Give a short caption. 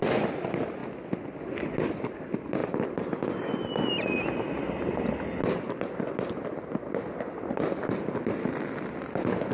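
Many fireworks bursting at once: a dense, irregular run of sharp bangs and pops over a constant crackle, with a few short whistles among them.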